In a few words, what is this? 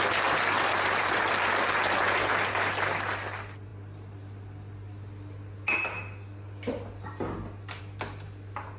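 saucepans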